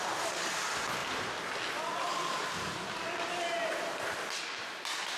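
Ice hockey being played in an echoing rink hall: a surge of noise, then voices shouting and calling out, and near the end a few sharp clacks of stick or puck.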